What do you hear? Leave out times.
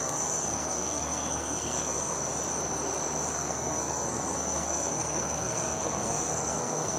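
Insects, crickets by the sound, trilling in one unbroken, high-pitched chorus over a low background rumble.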